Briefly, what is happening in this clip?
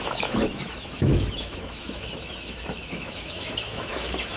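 A brooder full of three-week-old chicken chicks peeping.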